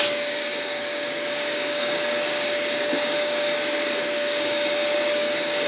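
Vacuum cleaner running steadily with a constant whine, its hose in a mandaçaia stingless-bee nest sucking out invading lemon bees. It cuts off abruptly near the end.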